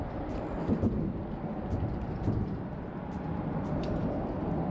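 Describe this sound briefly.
Deep, steady rumble of traffic on the concrete bridge deck overhead, heard from underneath, with a few faint light clicks on top.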